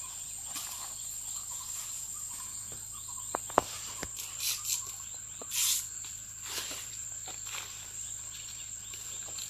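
Large broad leaves and stems rustling and crackling as they are handled and bundled, with a few sharp clicks around three and a half seconds in. Behind it runs a steady high-pitched insect drone.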